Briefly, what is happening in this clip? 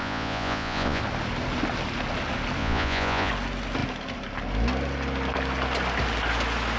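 A Jeep Wrangler towing an off-road trailer climbs a rocky dirt trail.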